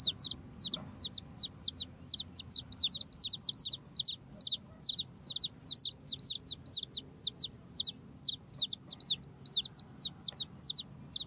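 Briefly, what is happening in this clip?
Newborn chicks peeping.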